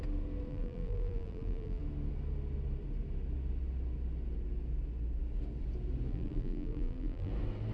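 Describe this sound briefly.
1986 Toyota pickup driving, heard from inside the cab: engine running with its pitch rising and falling as it pulls away and changes gear, over a steady low road rumble.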